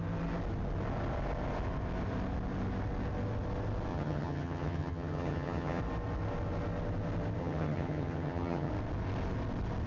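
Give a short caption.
1980 Porsche 911 SC's air-cooled flat-six engine, heard loud from inside the cabin as the car is driven on a race track. The engine pitch climbs gently and shifts a few times.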